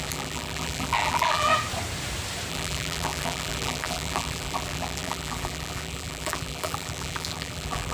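A chicken clucks about a second in, one short call of several quick pulses. A few sharp clinks of a spoon on a ceramic plate come later, two close together about six and a half seconds in.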